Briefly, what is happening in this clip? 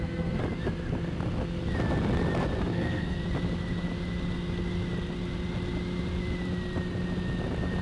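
Motorcycle engine running steadily at cruising speed, heard from on the bike, with wind buffeting the microphone and a thin, steady high whine over it.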